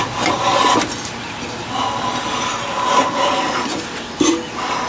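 Lawn mower blade turned slowly by hand, turning the engine over on its bent crankshaft with a dry rubbing, scraping sound and a few light clicks.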